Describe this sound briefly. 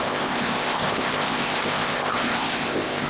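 Shallow rocky stream flowing steadily. A few sharp clicks come from the metal poles of a folding camp table as they are fitted together.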